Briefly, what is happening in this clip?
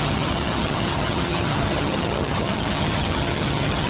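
City street traffic noise with a diesel coach bus idling close by: a steady low engine hum under a constant wash of road noise.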